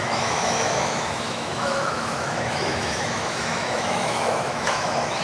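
Several electric RC off-road buggies racing together, their motors whining and gliding up and down in pitch as the drivers work the throttle, with one sharp knock about four and a half seconds in.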